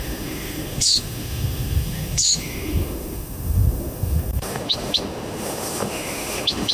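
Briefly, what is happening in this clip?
Small birds chirping.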